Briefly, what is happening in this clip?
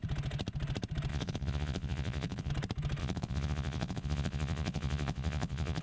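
Small diesel engine swapped into a kids' quad, running with a rapid, even knock of firing strokes.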